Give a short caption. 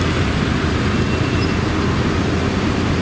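Steady road traffic: cars, taxis and buses running along a busy multi-lane city street.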